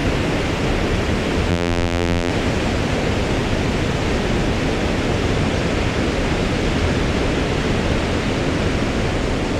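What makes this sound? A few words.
waterfall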